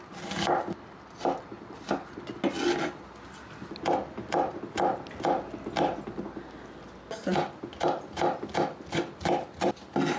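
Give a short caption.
Kitchen knife chopping onion and green chili on a wooden cutting board.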